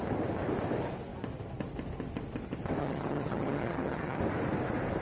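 Aerial fireworks going off overhead: a dense, loud rumble of bursts that eases for about a second around one and a half seconds in, where a quick run of sharp crackles comes through, then builds again.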